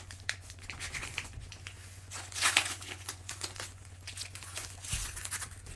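A mailing package being crinkled and torn open by hand: irregular rustling and crackling, loudest about two seconds in, over a steady low hum.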